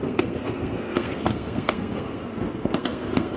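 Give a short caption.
Many New Year fireworks going off across a city: a dense, continuous rumble of distant bangs with frequent sharp cracks.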